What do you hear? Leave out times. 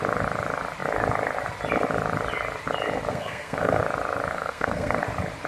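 Domestic kitten purring steadily and close up, the purr rising and falling in regular pulses with each breath in and out.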